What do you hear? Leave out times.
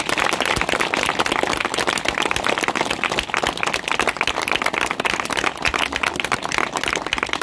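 Crowd applauding.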